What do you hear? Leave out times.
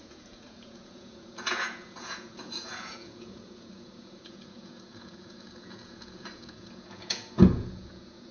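A steel spoon scraping and clinking against a clay curry pot as fried mustard-seed tempering is stirred into the curry.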